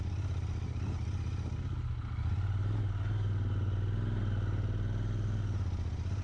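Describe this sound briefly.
Royal Enfield Interceptor 650's parallel-twin engine running steadily as the motorcycle is ridden, with small rises and falls in its note.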